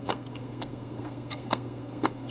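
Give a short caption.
Close-miked chewing.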